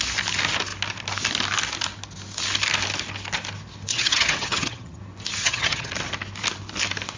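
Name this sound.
notebook pages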